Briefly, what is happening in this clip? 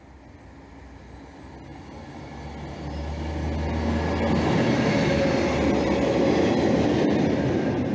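SNCF Infra works train passing at speed.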